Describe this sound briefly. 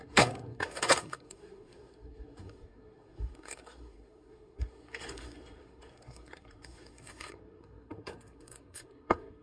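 Small corked glass vials clinking and rattling against each other as they are dropped and handled in a bowl.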